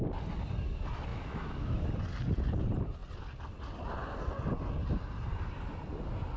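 Wind rushing over an action camera's microphone on a moving bicycle, a steady loud rumble with no speech.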